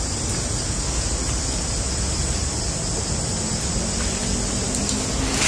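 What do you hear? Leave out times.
Steady high-pitched insect chorus over a low outdoor rumble.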